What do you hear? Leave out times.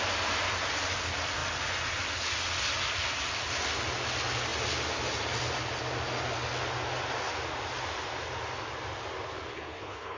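Twin turboprop engines and propellers of an Aer Lingus ATR 72 airliner on the runway, with a steady low propeller drone under the engine noise.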